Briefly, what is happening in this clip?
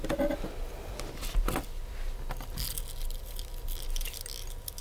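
Small clicks, taps and scrapes of nail art tools and bottles being handled close to the microphone.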